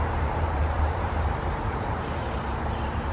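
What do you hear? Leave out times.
Woodland outdoor ambience: a steady low rumble with a few faint, short bird chirps.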